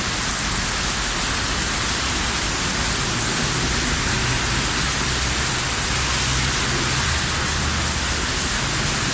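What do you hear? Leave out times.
Heavy thunderstorm rain pouring onto a city street: a steady, dense hiss of rain that does not let up, with a low rumble underneath at times.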